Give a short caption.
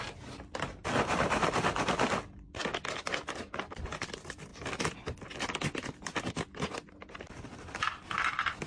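Plastic snack packets crinkling as they are handled and opened, with crunchy puffed snacks rattling out onto a plastic tray. The sound comes in several loud crackling bursts separated by short pauses.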